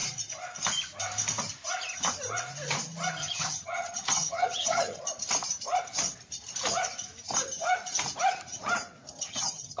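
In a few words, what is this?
dog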